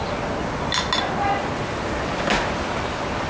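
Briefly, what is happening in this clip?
A beer bottle and a tall weizen glass as a pour of hefeweizen is finished.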